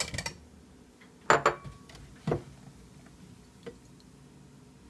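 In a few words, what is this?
glassware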